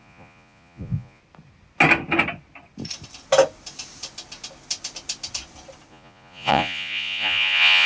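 A frying pan and utensils clatter and knock a few times, with light rapid ticking in between. A sharp knock about six and a half seconds in is followed by a steady sizzle of eggs frying in the pan.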